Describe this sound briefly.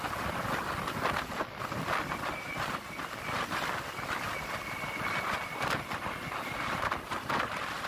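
Wind buffeting the microphone of a phone carried on a moving motorcycle, over the motorcycle's running engine.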